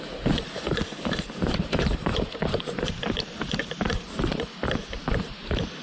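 Footsteps on a stony path: a quick, irregular run of crunches and clicks, several a second.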